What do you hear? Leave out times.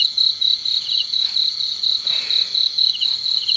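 Insects chirping steadily.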